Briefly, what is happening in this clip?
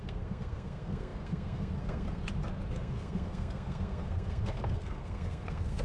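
Wind buffeting the microphone while a gravel bike rides over a gravel road, with tyre crunch and frequent sharp clicks and rattles from the bike on the rough surface.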